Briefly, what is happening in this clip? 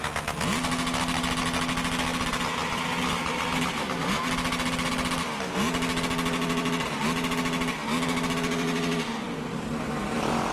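Many motorcycle engines idling and revving together. A steady engine note dips in pitch several times early on.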